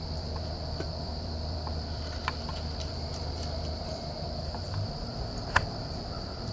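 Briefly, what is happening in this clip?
Steady, high-pitched insect chorus of chirring crickets.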